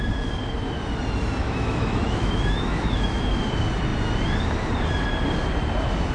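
Sirio low-floor tram rounding a curve with its wheels squealing on the rails: a high squeal that wavers, dipping and rising twice in pitch, over the low rumble of the tram rolling past.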